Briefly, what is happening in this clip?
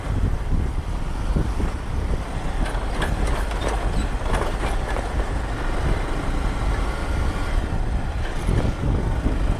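Motorcycle being ridden at road speed, heard from the rider's position: a steady rush of wind on the microphone over the engine's drone.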